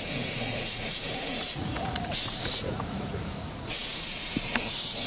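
Aerosol spray can hissing as it sprays onto a wound, in three bursts: a long one that stops a little under two seconds in, a short half-second one, and another long one starting about four seconds in.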